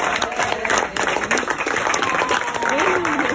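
A small group of people applauding, with a few voices calling out over the clapping.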